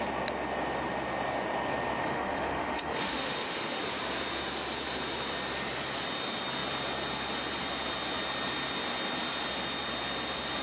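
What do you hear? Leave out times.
Steady cockpit noise of a Lockheed P-3 Orion's four Allison T56 turboprop engines and propellers in cruise, a dense even rush with a steady hum and whine.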